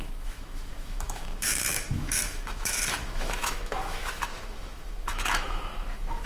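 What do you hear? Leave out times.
Scattered clicks and knocks of small objects being handled at a kitchen counter.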